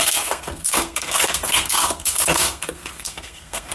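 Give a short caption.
Scissors cutting through a stiff clear-plastic blister pack.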